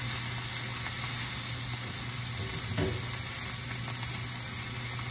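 Chuck roast sizzling steadily as it sears in a hot cast-iron skillet on a gas burner, with a low steady hum underneath.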